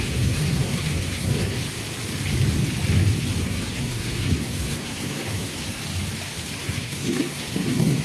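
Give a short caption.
Heavy rain falling steadily, with water pouring off a roof edge.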